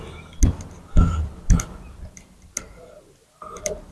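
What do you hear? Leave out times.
Footsteps on a pavement.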